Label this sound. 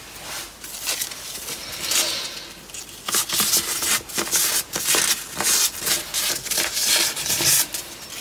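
paper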